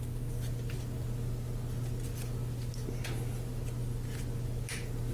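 A few faint, sharp plastic clicks from handling the DJI Osmo Mobile 6 smartphone gimbal while trying to power it on; the sharpest click comes about four and a half seconds in. A faint steady low hum runs underneath.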